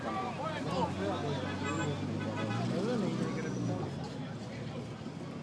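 Men's voices talking inside a car cabin over the steady drone of the vehicle's engine and road noise. The low engine drone swells about half a second in and eases off about three and a half seconds in.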